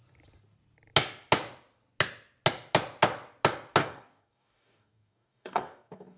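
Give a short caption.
Hammer striking the corner of a wooden drawer, tapping the freshly glued joint together: a couple of light knocks.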